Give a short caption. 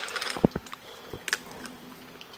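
Shiba Inu crunching dry kibble: faint, scattered crisp crunches.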